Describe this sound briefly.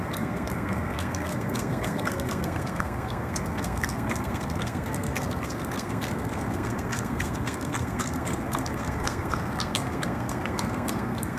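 Opossum eating yogurt: continuous chewing with a dense, steady run of small clicks.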